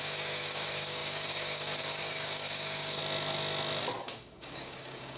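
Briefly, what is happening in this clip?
SiRUBA ASC-UWB100 automatic waistband machine with an interlock head sewing a waistband.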